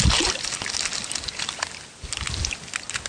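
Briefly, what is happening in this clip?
Oars of a wooden rowboat working.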